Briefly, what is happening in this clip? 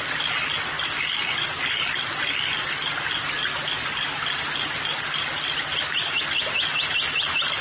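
Birds singing in short runs of rapid trilled notes, several times over, above a steady rush of flowing water.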